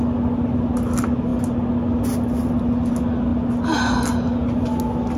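A steady low hum, with a few faint clicks and a short rustle about three and a half seconds in as stones and crystals are handled and sorted.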